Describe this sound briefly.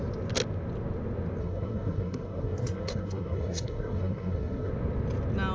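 Car driving at expressway speed, heard from inside the cabin: a steady rumble of tyres on the road and the engine running, with a few light clicks.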